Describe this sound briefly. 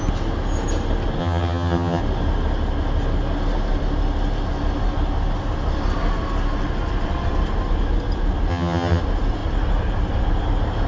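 Alishan Forest Railway passenger train running slowly, a steady low rumble of wheels on track and the train's machinery, heard through an open carriage window.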